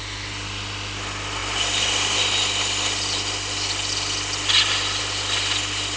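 Hot-air rework station blowing onto a circuit board to melt solder under SMD chips: a steady airflow hiss that comes in about a second in, over a constant low mains hum.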